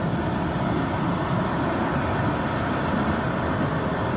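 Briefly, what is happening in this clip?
Floodwater rushing in a muddy torrent.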